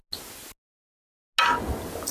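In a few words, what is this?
cutlery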